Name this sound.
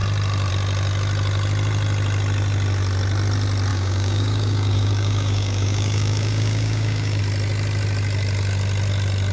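tractor engine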